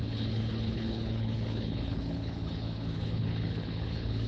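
Police helicopter flying overhead, its engine and rotors making a steady low hum.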